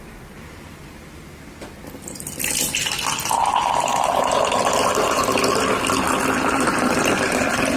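Barley tea poured in a steady stream into a glass tumbler, splashing and frothing as the glass fills; the pour starts about two seconds in and stops shortly before the end.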